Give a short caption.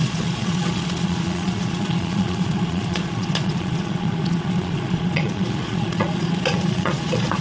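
Sliced onion and garlic sizzling in oil in a pot, stirred with a wooden spatula that knocks and scrapes against the pan in short, irregular clicks.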